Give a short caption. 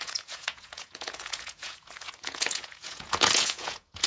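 A flow-type slime made with Elmer's glue being squished, stretched and poked by hand. It makes sticky clicking and crackling noises in irregular bursts.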